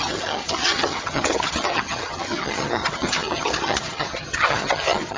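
Broken timber and rubble knocking and clattering as wreckage is pulled apart and hauled by hand: a dense, irregular run of knocks and cracks.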